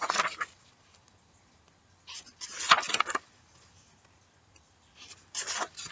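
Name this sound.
page turning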